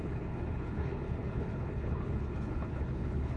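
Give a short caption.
City transit bus engine heard from inside the passenger cabin: idling steadily while the bus waits.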